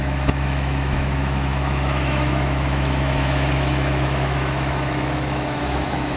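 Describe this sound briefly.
Protech P22 tracked post knocker's engine running steadily as the loaded machine drives along on its tracks.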